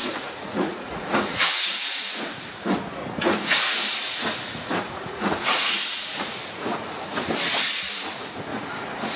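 LMS Stanier Black Five 4-6-0 steam locomotive 45110 pulling a train slowly away, its steam exhaust going in loud hissing chuffs about every two seconds with fainter beats between, heard from a carriage window behind the engine.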